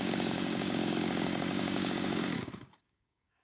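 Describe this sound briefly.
Stihl two-stroke top-handle chainsaw dropping from a rev to a steady idle.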